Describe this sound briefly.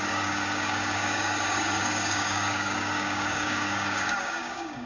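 Axminster mini metal lathe running steadily with a motor hum and a faint high whine.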